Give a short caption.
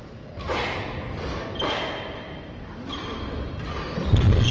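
Sports-hall sounds of badminton play.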